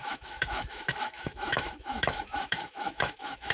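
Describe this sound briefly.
A hand pruning saw rasping back and forth through a log in quick, even strokes, with occasional sharp knocks of a machete chopping wood.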